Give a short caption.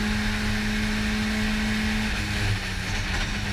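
Race car engine heard from inside the cockpit, running hard on track.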